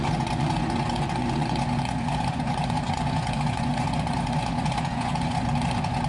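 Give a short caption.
Lifted mud truck's engine running steadily at idle, a loud unbroken drone.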